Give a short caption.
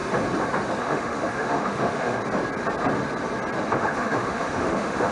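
Steady running noise of a BR Standard 9F steam locomotive rolling slowly along the track, with the wheels clicking over rail joints now and then.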